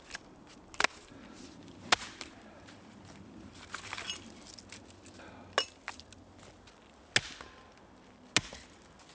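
Axe chopping through thin birch tops and branches: about five sharp, unevenly spaced strikes, with smaller knocks and the rustle of twigs between them.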